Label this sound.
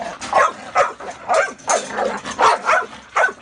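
dog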